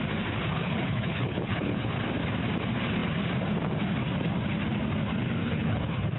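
Aircraft engine running loudly and steadily nearby, a constant rumbling drone without breaks.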